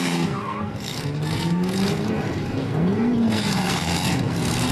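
Demolition derby minivan engines revving hard: a steady high-rev drone drops off about 0.3 s in, then the revs rise and fall. Tyres spinning in the dirt add a hiss in the second half.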